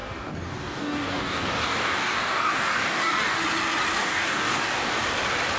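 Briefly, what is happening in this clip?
Freight train of mixed goods wagons (covered wagons, a tank wagon, open wagons) rolling past at speed.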